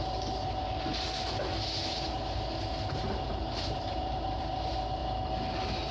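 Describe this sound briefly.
Pottery wheel's motor running with a steady hum while a lump of wet clay is pressed and coned by hand on the spinning wheel head during centring.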